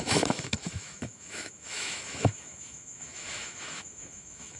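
A few scattered clicks and light knocks, the loudest about half a second in and another about two and a half seconds in, over a faint steady hiss with a thin high whine.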